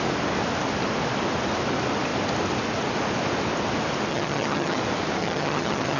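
Steady rain falling, an even hiss with no breaks or distinct drops.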